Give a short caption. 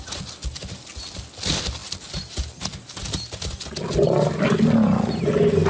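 A lion attack on a young giraffe.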